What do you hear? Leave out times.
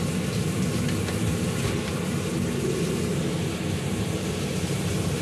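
A steady low hum of kitchen background noise. A few light, sharp taps and knocks come from hands, dough and utensils on the marble rolling board.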